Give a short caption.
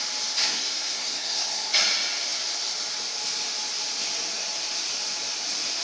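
Motor-driven pipe welding turning roll running.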